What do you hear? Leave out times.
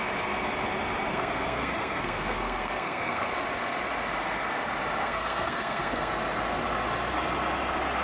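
Radio-controlled scale model trucks driving.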